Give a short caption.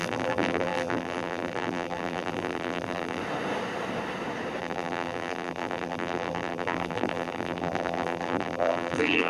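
Kintetsu electric train running at speed, heard from the driver's cab.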